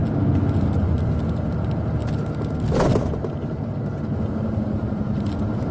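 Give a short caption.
The Detroit Diesel Series 60 diesel of a 2002 MCI D4500 coach, heard from inside the bus. It runs steadily.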